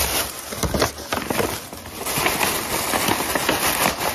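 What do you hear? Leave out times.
Tissue paper rustling and crackling as it is handled and stuffed into paper gift bags.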